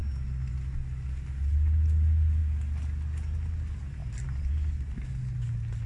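Low, steady rumble of car engines running slowly, with a few faint clicks above it.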